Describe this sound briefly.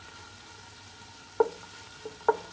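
Sausage sizzling as it sautés in a pot with rendered pancetta fat.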